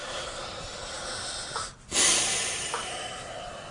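A man's breathy laugh through the nose: a long, steady exhalation, a brief break, then a second, louder exhalation that fades away.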